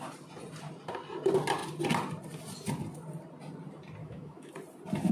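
A steel spoon clinking and tapping against a steel lota while powdered sugar is tipped in, several light strikes about a second in. A louder single knock comes near the end.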